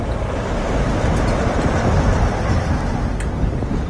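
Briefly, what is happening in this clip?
British Rail Class 47 diesel locomotive moving slowly past at close range with its engine running, a steady low rumble that swells as it goes by. Wind buffets the microphone.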